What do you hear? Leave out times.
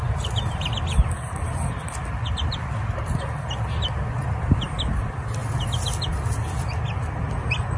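Young chickens peeping and chirping as they forage, short high calls scattered throughout, over a steady low rumble.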